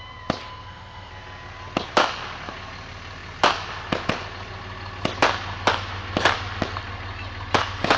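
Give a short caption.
Consumer aerial fireworks going off: more than a dozen sharp bangs and pops at irregular intervals, some in quick pairs.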